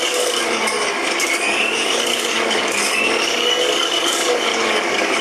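Electric mixer grinder running steadily, blending a milkshake of milk, ice cubes and ice cream, its motor whine wavering slightly in pitch over a rattling churn in the jar.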